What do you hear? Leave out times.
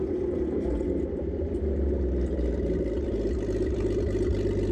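Talbot-Lago Grand Sport straight-six engine running on a test stand.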